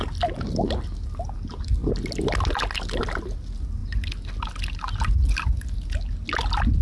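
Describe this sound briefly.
Fish thrashing in a shallow pool of muddy water: a run of irregular small splashes and sloshes.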